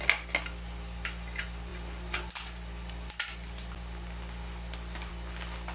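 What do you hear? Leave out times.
Small handling noises of packing a parcel, crinkles and clicks of a paper receipt, a plastic mailer bag and clear tape, over a steady low hum.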